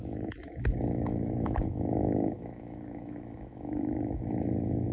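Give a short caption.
Ginger kitten purring continuously, the purr pulsing in a regular rhythm with each breath in and out.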